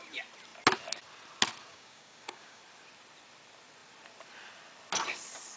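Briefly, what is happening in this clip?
A basketball bouncing on a concrete driveway and striking the hoop.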